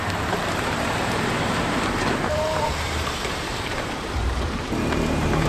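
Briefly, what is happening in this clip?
Car engines running as cars pull away.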